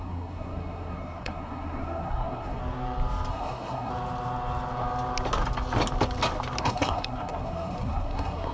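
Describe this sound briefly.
Clicks, knocks and rattles as a paramotor's metal frame, prop cage and harness buckles are handled, over a steady pitched hum.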